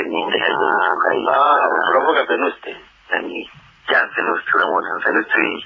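Speech only: a person talking continuously, with brief pauses.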